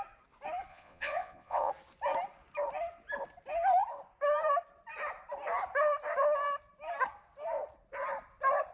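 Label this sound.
hound pack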